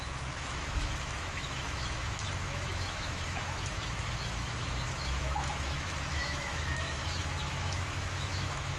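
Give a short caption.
Steady outdoor background noise: a low rumble and hiss with many scattered faint ticks.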